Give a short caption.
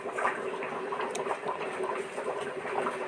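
Hot oil sizzling and crackling steadily in a pan as sliced garlic and dried red chillies fry, with a faint steady hum and a couple of light clicks.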